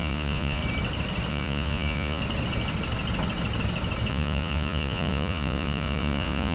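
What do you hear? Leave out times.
Diesel truck engines idling with a low rumble, under a steady high-pitched whine.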